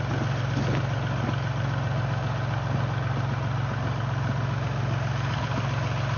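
Kubota L3901 compact tractor's three-cylinder diesel engine idling steadily.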